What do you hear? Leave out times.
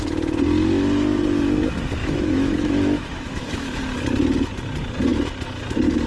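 Dirt bike engine revving up and down constantly as the throttle is worked on a rocky singletrack, with clatter from the bike over the rocks.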